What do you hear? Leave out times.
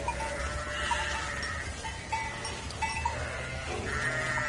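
A flock of sheep bleating, many calls overlapping one another.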